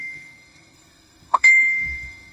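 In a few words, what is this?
ding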